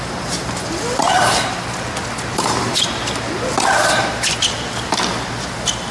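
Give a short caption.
Tennis rally on a hard court.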